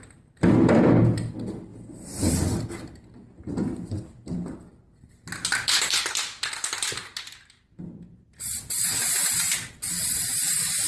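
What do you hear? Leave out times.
Aerosol spray-paint can rattled.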